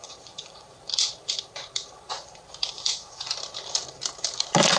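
Plastic marble-run parts being handled, giving scattered light clicks and clacks. Near the end comes one short, louder rustling burst.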